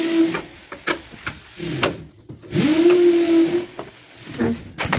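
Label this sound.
motor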